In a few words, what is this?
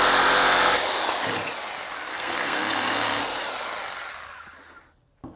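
jigsaw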